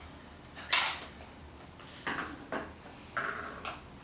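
Scissors cutting into a small cardboard pin box, with one sharp snip about a second in, then rustling of the box as it is handled near the end.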